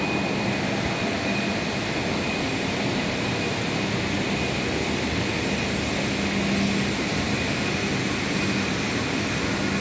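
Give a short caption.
Steady background noise of a large factory hall: a mechanical rush with a low hum and a thin, high steady whine.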